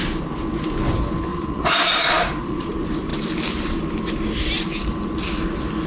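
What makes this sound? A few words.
knife chopping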